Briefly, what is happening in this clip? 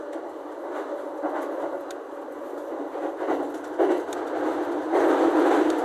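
E231-series electric commuter train running along the track, heard from inside the carriage.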